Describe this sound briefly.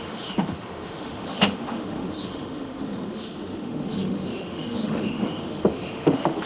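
Outdoor street ambience: birds chirping over a steady background hiss, with a handful of sharp, irregularly spaced knocks.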